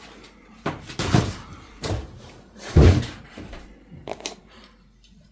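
Crumpled kraft packing paper and cardboard being handled: a series of short knocks and rustles, with one heavy thump about two and a half seconds in.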